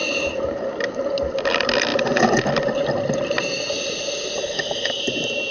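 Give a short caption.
Scuba divers breathing through their regulators underwater.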